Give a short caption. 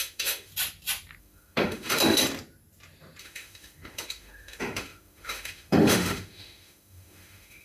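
A spoon tapping and scraping inside a plastic-rimmed mesh sieve while icing sugar is sifted to break up lumps.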